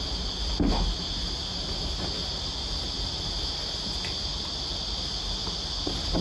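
A steady, high-pitched insect drone. Over it come soft thumps of bedding being put down on the bed: one at the start, a louder one about half a second in, and a fainter one near the end.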